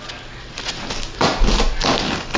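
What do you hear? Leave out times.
Hands struggling to get into a heavily taped-up package.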